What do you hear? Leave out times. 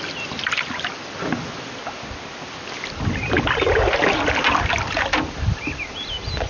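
Wooden paddle stroking through calm water beside an aluminum canoe, with a couple of sharp knocks of the paddle against the hull.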